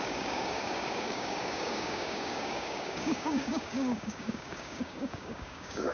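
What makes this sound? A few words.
river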